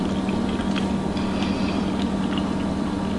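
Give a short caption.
A person chewing a bite of Salisbury steak in gravy: faint, scattered small mouth clicks over a steady low hum.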